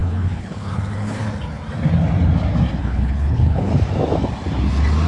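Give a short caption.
Strong wind buffeting the phone's microphone: an uneven low rumble.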